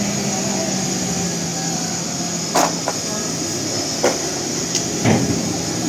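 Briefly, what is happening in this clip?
An engine running steadily with a low hum. About five sharp knocks are scattered through it.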